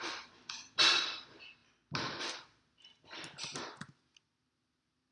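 Several short hissy noise bursts, then a quick run of sharp clicks about four seconds in, after which the sound cuts off to silence.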